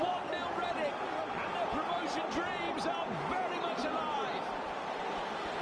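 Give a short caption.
Football stadium crowd: many fans shouting and singing at once over a steady roar, with a few sharp knocks.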